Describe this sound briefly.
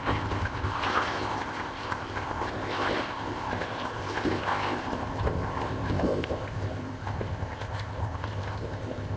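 Small sea waves lapping and trickling among the stones at the shoreline, swelling and ebbing in uneven washes, with a low steady hum underneath.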